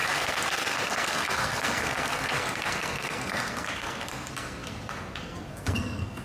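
Spectators applauding a won point, the clapping dying away over several seconds.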